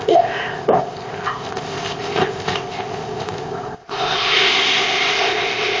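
A few knocks and clatters as a blender jar and its lid are handled, the loudest about half a second in. About three and a half seconds in, a countertop blender starts and runs steadily, grinding roasted tomatoes and chiles with water into salsa.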